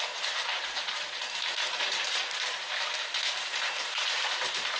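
Small wooden shed burning, the fire crackling with irregular pops over a steady hiss.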